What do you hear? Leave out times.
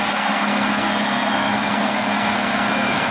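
Freightliner M2 114SD's diesel engine running steadily while the Fassi knuckleboom crane's hydraulics fold the boom, with a steady hum and whine.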